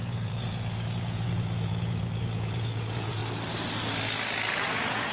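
Diesel semi-truck engine running steadily as articulated trucks drive past on a road, with tyre and road noise. The rushing noise swells about three and a half seconds in as a trailer passes close.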